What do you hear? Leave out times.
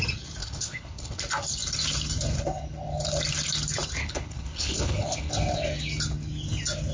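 Small aviary birds bathing in a shallow steel water bowl: irregular bouts of splashing and dripping water with wing flutters as they dip and shake.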